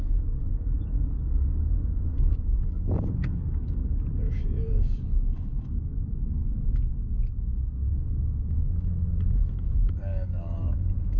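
Steady low rumble of a car, with a few light clicks and rattles over it.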